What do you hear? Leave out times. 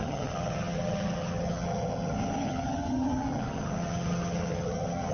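Brushless motors and propellers of a 250-size FPV freestyle quadcopter (EMAX RSII 2206 2700KV) whining in flight, the pitch rising and falling with the throttle, over a steady rough rushing noise.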